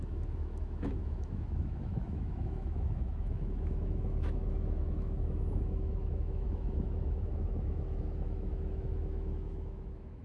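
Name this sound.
car engine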